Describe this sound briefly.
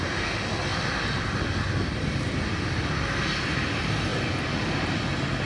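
Bombardier Dash 8 turboprop airliner on short final.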